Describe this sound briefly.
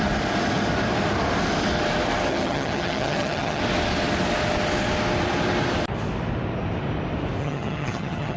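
Jet airliner engines: a twin-engine widebody climbing away after takeoff, its steady rumble slowly fading.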